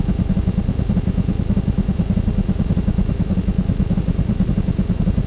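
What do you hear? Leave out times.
Steady low buzz with hiss and a faint high whine from the audio track of blank, unrecorded videotape playing back as static.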